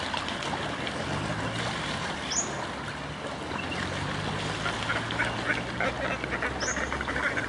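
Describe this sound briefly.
Waterbirds calling over a steady wash of water.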